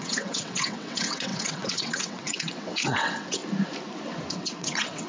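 Water dripping and splashing in many small, irregular drops close to the microphone, over a steady stream hiss.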